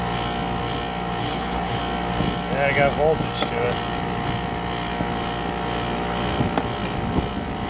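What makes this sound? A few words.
condensing unit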